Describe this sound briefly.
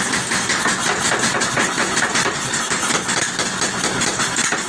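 A 50 kg air power hammer running idle, its motor and compressor keeping up a fast, even knocking beat.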